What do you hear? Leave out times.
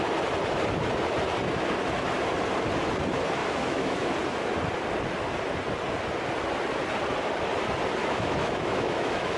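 Sea surf breaking and washing around rocks, a steady rush of white water that swells gently now and then, with no single big crash.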